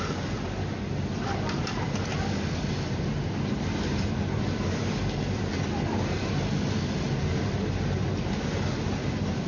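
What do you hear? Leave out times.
Brother twin-needle lockstitch sewing machine running steadily as it topstitches a fabric band.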